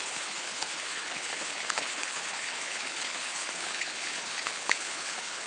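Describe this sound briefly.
Rain pattering steadily on rainforest foliage, with many scattered individual drops ticking throughout.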